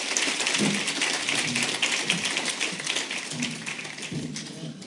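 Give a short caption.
Audience clapping in a standing ovation.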